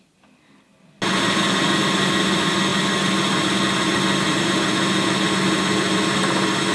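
Metal lathe running steadily during a test cut on a bar supported by a live center: an even hiss with a steady hum. It starts abruptly a little over a second in.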